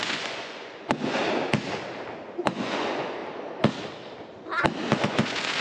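Backyard consumer fireworks cake firing shot after shot: a loud bang about once a second, each followed by a crackling hiss that fades, with a quick flurry of pops about five seconds in.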